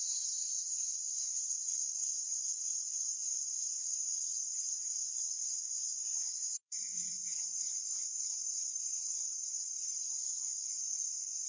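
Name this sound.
angle grinder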